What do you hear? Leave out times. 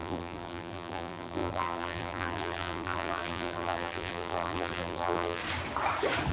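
Bathtub filling from the tap, the water pouring in and growing louder.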